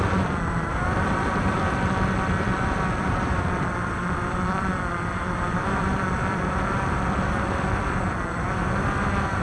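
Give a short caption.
Walkera QR X350 Pro quadcopter's motors and propellers whining steadily over a low hum, heard close up from the drone's own camera, the pitch wavering slightly as it flies.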